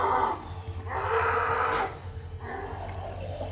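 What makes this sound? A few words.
cries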